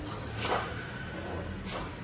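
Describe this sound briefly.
Automatic wire mesh welding machine running: a steady low hum broken by sharp knocks.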